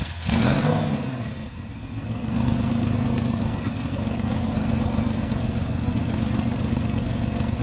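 Supercharged Porsche 911 air-cooled flat-six being revved: a quick blip that rises and falls about half a second in, then held at steady raised revs from about two and a half seconds.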